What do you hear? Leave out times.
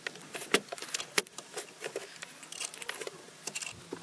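Metal and wooden parts being handled on a wooden workbench: a run of clinks, taps and knocks of a steel billhook blade, tools and small wooden handle pieces, with a few louder passages of rubbing or scraping.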